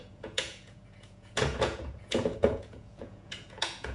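Hard plastic clicks and knocks as a hand-held cake mixer is lifted and seated on its plastic stand. There are several sharp taps, busiest around the middle.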